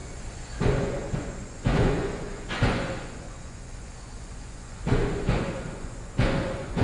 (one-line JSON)
{"title": "Jinsnan, New Taipei City - Factory machinery sounds", "date": "2012-07-11 10:00:00", "latitude": "25.21", "longitude": "121.60", "altitude": "89", "timezone": "Asia/Taipei"}